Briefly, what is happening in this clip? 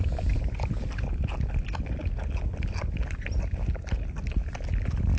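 One-month-old puppies lapping and slurping milk from a bowl together: a rapid, irregular run of small wet clicks.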